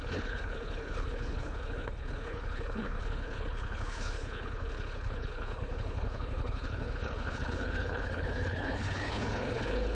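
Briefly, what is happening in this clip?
Harley-Davidson Pan America's 1250 V-twin engine under way over steady wind noise.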